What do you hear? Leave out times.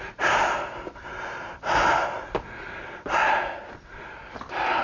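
A man breathing hard from the effort of climbing.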